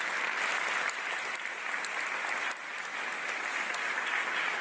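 Audience applauding: a steady, dense round of clapping from a crowd.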